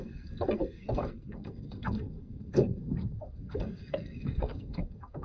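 Small waves slapping and knocking against a small aluminium boat's hull in irregular thumps, over a low rumble of wind on the microphone.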